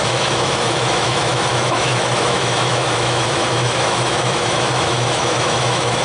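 Steady machinery noise of a steam frigate's engine room heard from its control station: an even hiss with a low hum underneath, and a couple of faint clicks.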